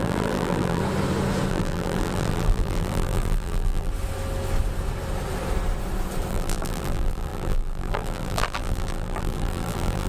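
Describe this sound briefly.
Heavy diesel earthmoving machinery, a crawler excavator and articulated dump trucks, running steadily.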